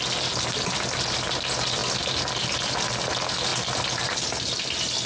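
Fish pieces shallow-frying in hot oil in a stainless pan: a steady sizzle dotted with many small crackles and pops.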